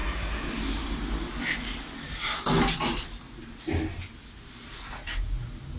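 Glass elevator car's sliding doors finishing closing, with a clunk about three seconds in and a softer knock a second later, over a low steady hum from the lift.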